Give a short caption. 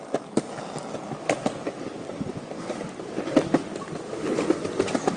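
Skateboard wheels rolling on pavement.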